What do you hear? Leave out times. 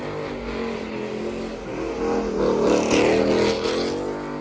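Truck engine revved again and again.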